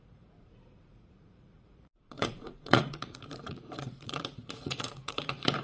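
Small glass perfume sample vials clinking and rattling against each other in a wooden bowl as a hand rummages through them: a rapid, irregular run of light clicks starting about one and a half seconds in and lasting about four seconds.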